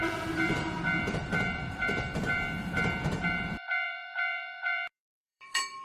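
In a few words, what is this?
crossing bell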